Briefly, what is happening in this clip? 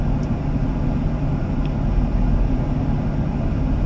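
Steady low rumble of a car heard from inside its cabin.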